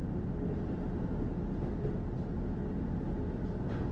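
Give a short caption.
Inside a KiHa E130 diesel railcar running along at a steady speed: a continuous low rumble of engine and wheels on rail.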